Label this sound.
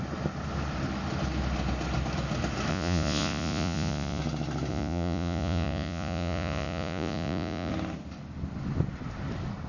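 truck engine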